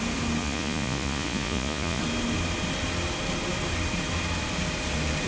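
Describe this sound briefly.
Tiered fountain's jets splashing steadily into the stone basin, a constant rushing of falling water, with a low rumble underneath.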